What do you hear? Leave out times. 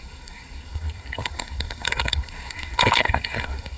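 Small sea waves slapping and splashing against a GoPro camera's waterproof housing floating at the surface. Irregular splashes.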